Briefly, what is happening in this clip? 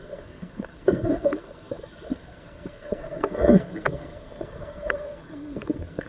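Underwater sound picked up through an action camera's waterproof housing: a muffled wash of moving water, broken by frequent sharp clicks and knocks.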